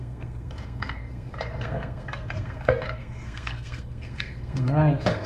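Small metallic clicks and scrapes of a steel cotter pin being worked through the clevis pin of a motorcycle forward control by hand. About five seconds in comes a brief wordless hum of a man's voice, the loudest sound.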